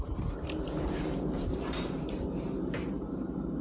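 Handling and movement noise from a phone being carried as someone gets up from bed in a dark room: a soft thump at the start, then a few light clicks and knocks over a low steady hum.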